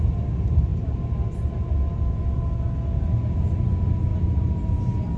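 Steady low rumble of a moving road vehicle heard from inside, engine and road noise, with a faint steady whine that sinks slightly in pitch.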